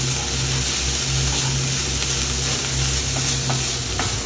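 Cauliflower rice and carrots frying in a stainless steel pan, a steady sizzle while being stirred with a wooden spatula, with a few light scrapes of the spatula against the pan in the second half.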